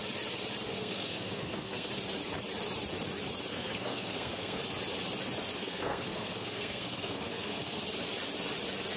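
Military helicopter hovering close overhead: loud, steady rotor and engine noise with a constant high whine.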